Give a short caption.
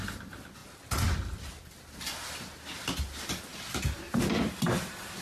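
Cardboard cases of toilet paper being handled and stacked: scattered knocks and thumps as boxes are carried and set down.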